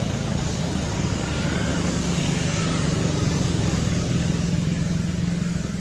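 A motor vehicle's engine running, heard as a steady low drone that fades out about five and a half seconds in.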